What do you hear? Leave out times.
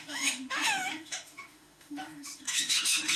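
Two pet parrots making laugh-like calls.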